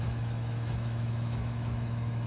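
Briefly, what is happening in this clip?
Diesel engine of a New Holland 1545 rice combine harvester running steadily, a constant low hum, as the machine travels across a muddy paddy field.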